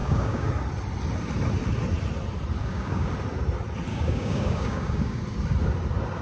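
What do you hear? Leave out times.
Waves washing in with wind buffeting the microphone.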